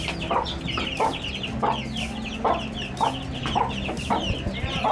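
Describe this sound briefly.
A brood of month-old chicks peeping without pause, many rapid high peeps overlapping.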